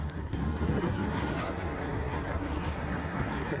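Loud steady rumble of passing motor traffic, swelling about half a second in; the roar is heaviest in the low range.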